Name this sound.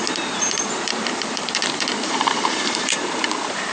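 forest ambience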